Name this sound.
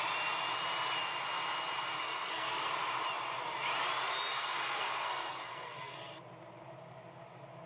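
cordless drill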